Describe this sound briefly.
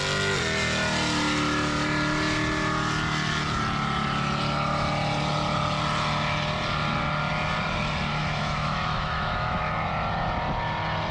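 A race car's engine revving, its pitch sliding up and down as it accelerates.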